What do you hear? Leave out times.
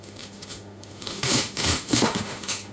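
Kitchen knife cutting through food and knocking on a plastic chopping board, in five short runs of strokes with pauses between them. The board gives a fairly quiet knock, not very noisy.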